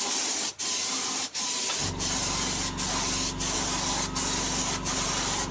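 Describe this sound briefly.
Compressed-air gravity-feed spray gun hissing as it sprays paint, breaking off briefly again and again between passes.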